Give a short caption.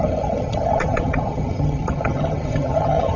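A steady pulsing chorus of frogs calling.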